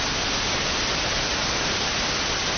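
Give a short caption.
Steady pink noise: an even, loud hiss like soft static from a radio not tuned to a station, unchanging throughout.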